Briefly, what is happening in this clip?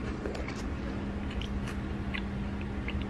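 Crunchy mini pretzels being chewed close to the microphone.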